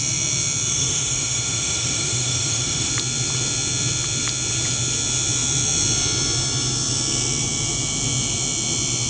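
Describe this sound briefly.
Small liquid-circulation pump running with a steady low rumble as water is pumped through tubing into a glass jar.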